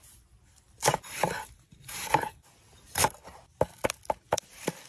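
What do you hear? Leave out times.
A run of food-preparation sounds: sharp knife taps and chops on a wooden cutting board, with longer stretches of scraping and tearing between them.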